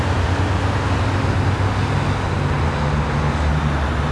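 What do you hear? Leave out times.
Steady freeway traffic: tyre hiss and engine noise from cars and heavy trucks passing on a multi-lane highway.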